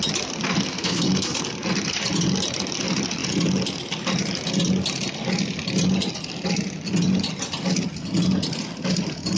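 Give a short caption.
Horizontal flow-wrapping packaging machine running steadily.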